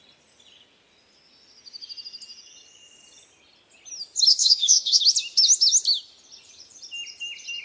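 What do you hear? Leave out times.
Male indigo bunting singing.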